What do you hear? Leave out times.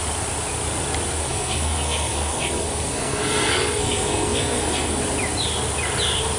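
Birds chirping and calling throughout, many short high notes in quick runs, over a steady hum. Two single sharp ticks stand out along the way.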